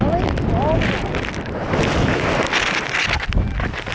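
Wind buffeting a small action camera's microphone during a tandem parachute landing, starting abruptly just after the start, with a few short voice sounds and scattered knocks from the harness and gear.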